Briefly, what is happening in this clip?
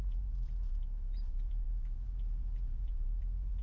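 Peugeot 406 on the move: a steady low rumble of engine and road noise.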